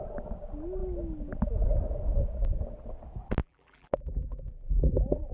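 Muffled underwater rumble and gurgling of water around a submerged action camera's waterproof housing. It cuts off suddenly a little under three and a half seconds in as the camera breaks the surface, churns and splashes again, then drops away near the end once the camera is out of the water.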